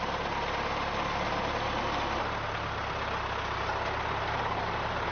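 Tractor engine running steadily, on the tractor of a trunk-shaker olive harvester.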